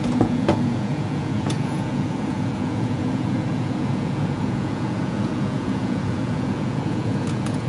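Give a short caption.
Steady whirring hum of a kitchen fan or appliance motor, with a few light clicks and knocks of chicken pieces being handled from an air fryer basket onto a plate.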